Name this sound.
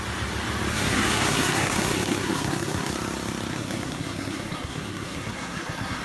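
engine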